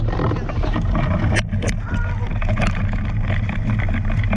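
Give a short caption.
Loud, steady wind rushing over the microphone of a hang glider in flight.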